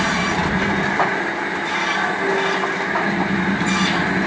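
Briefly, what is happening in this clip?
Tractor-powered AMR Solomat Auto automatic firewood circular saw running steadily, with irregular knocks and clatter as logs are fed, cut and dropped onto its conveyor.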